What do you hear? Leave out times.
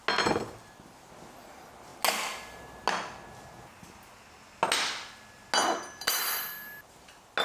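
Heavy steel parts (four-bolt flange bearings, chain sprockets and a keyed shaft) set down one by one on a steel-topped workbench: about eight separate metal clanks, several leaving a short ringing tone.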